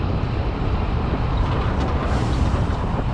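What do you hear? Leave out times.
Peterbilt 362 cabover semi-truck driving, with a steady low rumble of engine, tyres and wind.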